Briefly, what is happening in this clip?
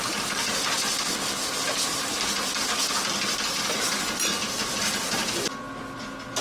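Steel knife blade being ground against a motor-driven grinding wheel: a harsh rasping hiss over the steady hum of the wheel's motor.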